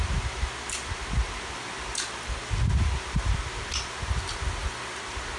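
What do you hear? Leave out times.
An electric fan runs steadily under the sounds of someone eating by hand: sharp little mouth clicks and smacks while chewing, and a few soft low thumps.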